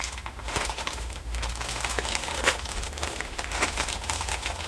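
Thin plastic sheet crinkling under the hands as it is rolled up with fabric around a PVC pipe, in a run of irregular small crackles and rustles.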